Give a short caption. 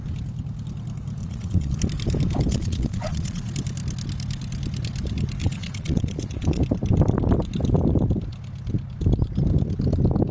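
A Baby Ace light aircraft's piston engine running steadily at idle.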